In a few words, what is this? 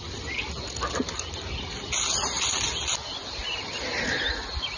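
rustling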